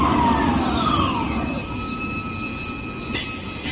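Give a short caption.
Automatic kitchen-towel rewinding machine running with a steady hum and several high whines.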